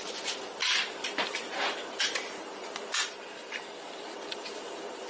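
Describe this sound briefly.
Hands taping a print down onto a paper mat board with a handheld tape dispenser: scattered small clicks and taps, with soft rubbing as the tape is pressed flat. A faint steady hum runs underneath.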